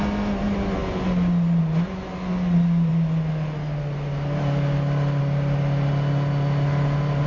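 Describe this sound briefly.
Race car engine heard from inside the cockpit, running hard at high revs.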